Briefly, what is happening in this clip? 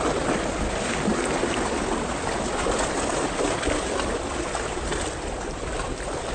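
Steady low wash of water at the fishing spot.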